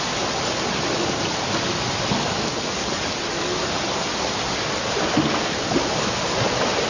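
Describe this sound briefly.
A steady rush of moving water.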